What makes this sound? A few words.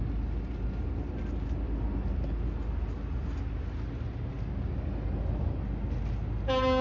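ship horn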